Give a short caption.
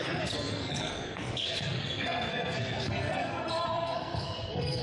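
A basketball being dribbled on a hardwood gym floor, with voices calling out throughout, echoing in a large gymnasium.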